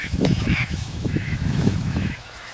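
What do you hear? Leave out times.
A flock of geese honking in flight, a string of short, separate calls over a low rumble.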